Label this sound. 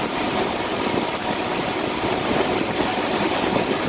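motorboat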